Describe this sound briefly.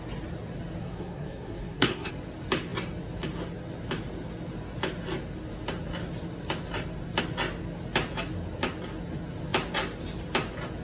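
Kitchen knife slicing a banana on a plastic cutting board.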